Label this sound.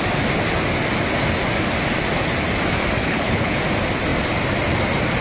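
flood river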